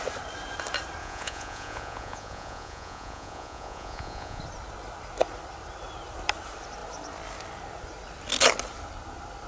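Hands handling freshwater mussel shells: a few sharp clicks scattered through, and one louder brief scrape about eight and a half seconds in.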